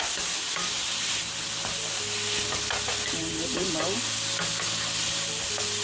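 Sliced bell peppers and onions sizzling in a nonstick frying pan as a slotted wooden spatula stirs them. A steady frying hiss runs throughout, with a few sharp clicks as the spatula knocks against the pan.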